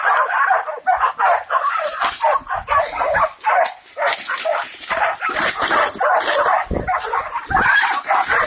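Several hunting dogs barking and yelping in a dense, overlapping clamour with no pause, set on a wild boar.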